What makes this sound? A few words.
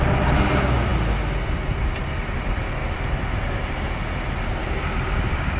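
excavator engine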